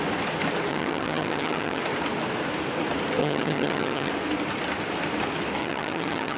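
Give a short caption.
Model trains running on a model railway layout: a steady rush and rattle of small wheels over the rails and pointwork.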